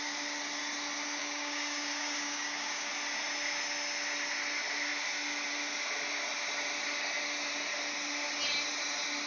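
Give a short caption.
Wood router motor on a DIY CNC router running steadily with a constant whine while a small ball-nose bit carves a finishing pass in laminated wood.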